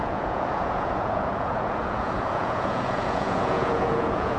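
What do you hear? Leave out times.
Steady road traffic: the tyre noise and engines of lorries, vans and cars passing at speed on a dual carriageway, swelling and easing a little as vehicles go by.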